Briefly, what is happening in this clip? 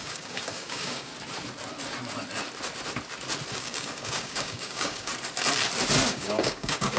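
Cardboard boxes rubbing and scraping against each other as an inner box is worked and tipped out of a large shipping carton.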